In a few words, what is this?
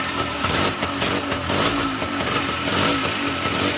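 auto-rickshaw engine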